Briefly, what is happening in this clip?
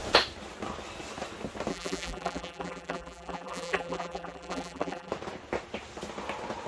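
Light rain pattering on a cotton canvas wall tent.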